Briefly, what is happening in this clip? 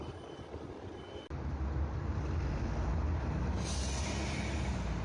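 Busy city street traffic noise.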